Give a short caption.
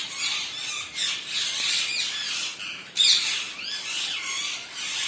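Male rose-ringed parakeet calling.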